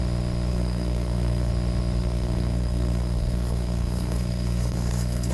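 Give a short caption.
A steady mechanical hum made of several fixed tones.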